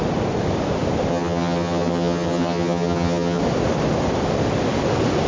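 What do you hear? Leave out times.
Sea surf breaking on a sandy beach: a steady, unbroken rush of waves.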